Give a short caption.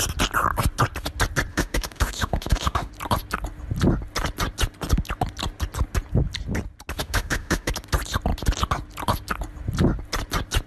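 A small dog's claws scrabbling and tapping rapidly against a wooden door and floor as it jumps up at the door again and again.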